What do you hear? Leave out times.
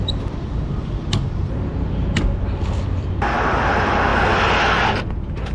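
Trailer's tarpaulin sheet being hauled over a load of paper bales, with a lorry engine idling underneath.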